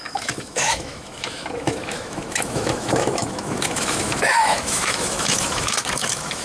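Drum brake shoes being pulled off a SAF trailer axle's brake anchor: irregular metal clanks, knocks and scraping, and a heavy lined shoe set down on concrete near the end.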